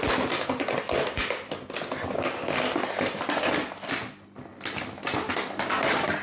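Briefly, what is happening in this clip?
Clear plastic blister of a vintage carded action figure crackling and crinkling as it is pried and torn away from its cardboard backing card, in irregular spells with short pauses.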